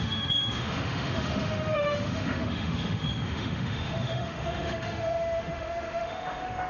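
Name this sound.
freight train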